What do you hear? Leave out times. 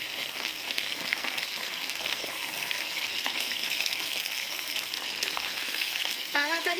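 Batter-coated chicken pieces deep-frying in very hot oil in a kadai.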